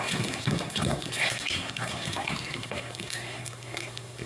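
Small kitchen knife slicing through the soft braised skin and fat of a pig head, with scattered short clicks and soft wet squishes as the blade works through. A faint steady hum lies underneath.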